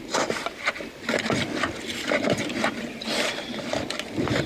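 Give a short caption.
A hand mixing and pressing a sticky mix of pitted dates and oil-toasted flour in an aluminium pot. Uneven rubbing and scraping, with sharp knocks of fingers against the pot at irregular moments.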